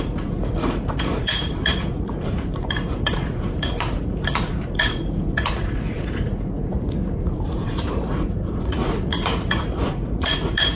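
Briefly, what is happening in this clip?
A metal spoon clinking against a cereal bowl as cereal and milk are scooped up: a string of sharp, ringing clinks.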